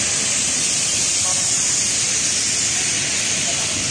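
Heavy rain falling steadily, with the hiss of motorcycles and cars passing on the wet road.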